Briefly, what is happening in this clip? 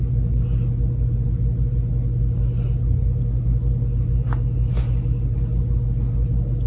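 A steady low mechanical hum, with soft scattered rustling and scratching as a kitten bats and claws a plush mouse toy inside a fabric play tunnel.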